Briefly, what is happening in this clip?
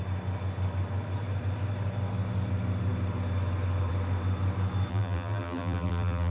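New Jersey Transit diesel commuter train approaching, with a loud steady low rumble.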